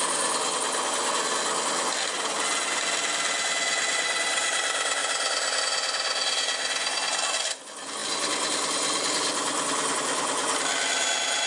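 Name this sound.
bandsaw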